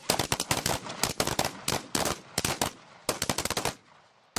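A firing line of 5.56 mm rifles, M4 carbines and M27 infantry automatic rifles, firing a box drill: a fast, ragged volley of many overlapping single shots for about four seconds. It tapers to a few last shots near the end.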